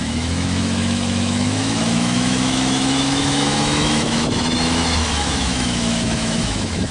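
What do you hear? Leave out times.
Suzuki Alto Works RS/Z's 660 cc turbocharged three-cylinder engine idling.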